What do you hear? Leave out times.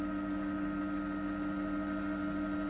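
Bell 206B JetRanger III helicopter running on the ground.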